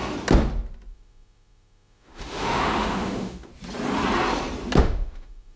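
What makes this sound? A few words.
sliding door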